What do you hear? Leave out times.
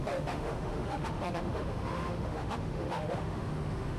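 Steady engine and road rumble from a motorbike riding through dense city traffic of scooters and buses, with scattered clicks and knocks along the way.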